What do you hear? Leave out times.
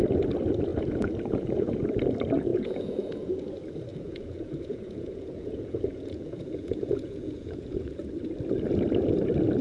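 Scuba regulator exhaust bubbles recorded underwater through a camera housing.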